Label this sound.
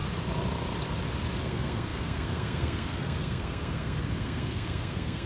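traffic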